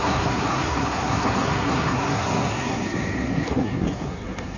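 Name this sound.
car engine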